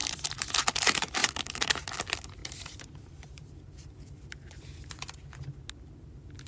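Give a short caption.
2023 Topps Heritage High Number baseball card packs being torn open by hand, their wrappers crinkling.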